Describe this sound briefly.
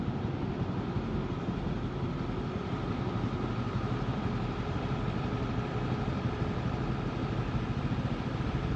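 Honda Navi's small single-cylinder engine running on a ride through city traffic, with road noise.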